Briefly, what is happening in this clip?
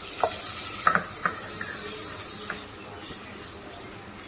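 Chopped vegetables (cabbage, spring onions, capsicum) going into hot oil in a nonstick pan.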